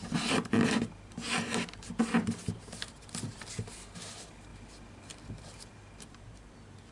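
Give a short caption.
A sheet of origami paper being folded and creased by hand: irregular crinkling and rustling as it is handled and pressed flat.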